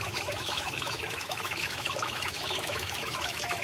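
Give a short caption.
Water trickling and splashing steadily into a garden fish pond, a continuous even flow.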